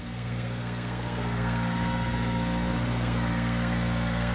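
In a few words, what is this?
truck engine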